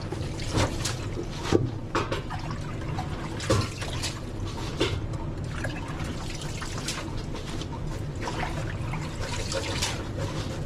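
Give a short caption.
Water running in a commercial kitchen, with scattered clinks and knocks of utensils and pans over a steady low hum.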